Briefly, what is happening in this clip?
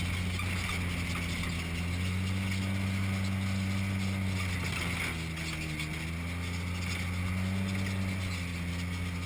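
Side-by-side UTV engine heard from inside the cab while driving over sand.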